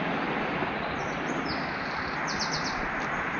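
Small songbirds calling faintly over a steady background hiss in woodland: a few short high chirps in the middle, then a quick run of about five high notes just before the end.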